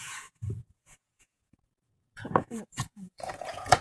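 Small rubbery plastic toy figures handled and set down on cardboard: short rustles and light clicks, busiest in the last second and a half, with a girl's brief "Oh" near the end.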